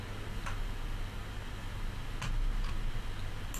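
A few sharp computer mouse clicks, about three spread out with a second or more between them, over a low steady hum.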